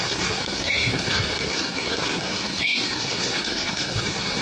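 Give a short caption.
A herd of goats walking on a paved track, many hooves pattering and clicking without a break.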